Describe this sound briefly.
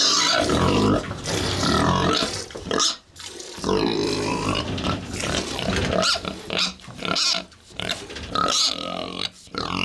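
Domestic pigs calling in a pen.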